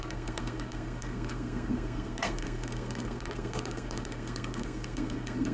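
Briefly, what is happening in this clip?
Homemade rotary switch running, with rapid irregular clicking as its wire contacts strike the hard-drive bearing rollers and pulse the coil.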